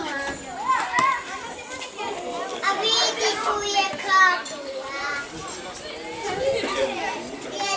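Young football players shouting and calling out during play: high children's voices, several at once in places, in short loud bursts.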